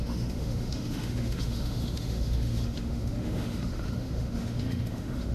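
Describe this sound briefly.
Glycol trickling and dripping from an opened brass automatic balancing valve as its body is unscrewed by hand, with small metallic ticks. A steady low machinery hum runs underneath and is the loudest part.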